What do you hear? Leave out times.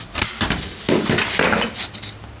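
Scissors snipping repeatedly through a sheet of card, cutting out a curved shape.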